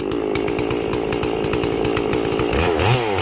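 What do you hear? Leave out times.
G444 clone two-stroke chainsaw being revved with swings in pitch.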